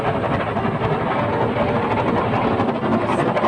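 Automatic car wash heard from inside the car: water jets and washing machinery rushing and rumbling over the body, loud and steady.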